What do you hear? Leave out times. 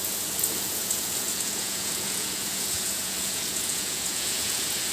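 Heavy rain falling steadily on garden foliage and standing water, a constant even hiss.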